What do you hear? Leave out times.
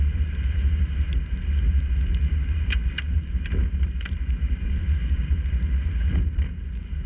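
Car driving on wet streets in the rain, heard through a GoPro in its housing on the hood: a steady low rumble of road and wind noise with scattered ticks of raindrops hitting the housing.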